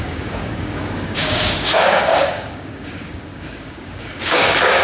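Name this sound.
cordless drill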